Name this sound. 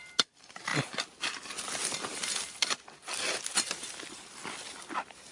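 digging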